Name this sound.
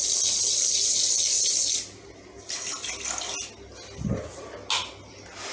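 water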